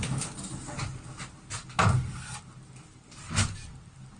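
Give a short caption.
Handling knocks and clatter of wooden battens being picked up and moved.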